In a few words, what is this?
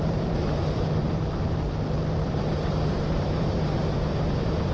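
outboard motor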